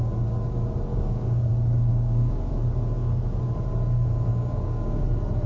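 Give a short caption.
Experimental ambient drone: a steady low hum with faint held tones higher up, changing little.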